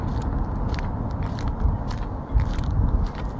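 Footsteps crunching on sandy gravel at a walking pace, about two steps a second, with wind buffeting the microphone in a steady low rumble.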